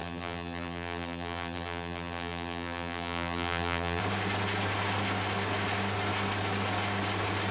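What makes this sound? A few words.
metal lathe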